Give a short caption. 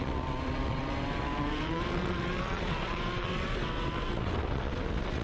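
Shifter go-kart's two-stroke engine at full throttle, its pitch climbing steeply and dropping back again and again as the kart accelerates and is shifted through its gears, over a steady rush of wind noise.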